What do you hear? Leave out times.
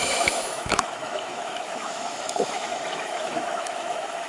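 Scuba diver breathing through a regulator underwater.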